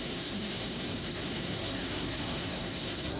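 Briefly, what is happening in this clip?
An airbrush spraying thinned black paint in fine lines: a steady air hiss.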